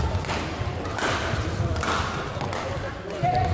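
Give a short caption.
Badminton rally in a large hall.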